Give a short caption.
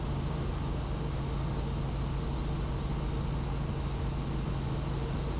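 Helicopter running steadily in flight: a constant low drone with a steady hum over rushing noise, unchanging throughout.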